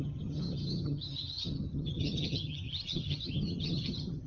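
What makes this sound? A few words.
bird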